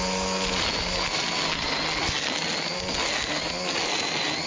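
Battery-powered string trimmer spinning up with a rising whine, then running steadily as it cuts long grass, its pitch wavering slightly under load. It stops abruptly near the end.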